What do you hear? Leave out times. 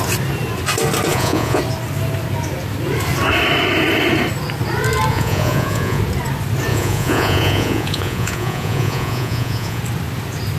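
A brush scrubbing a petrol-wet motorcycle carburetor over a steel bowl: scratchy brushing, with irregular clicks and knocks of the metal body against the bowl and the brush handle.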